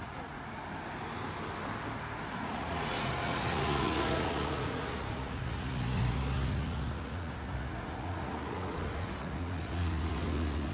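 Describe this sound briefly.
Cars and SUVs driving past one after another, each one swelling and fading as it goes by, over a steady low engine hum.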